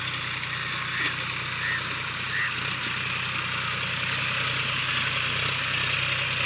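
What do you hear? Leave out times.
John Deere 5050D tractor's three-cylinder diesel engine running steadily under load as it pulls a disc harrow through the soil.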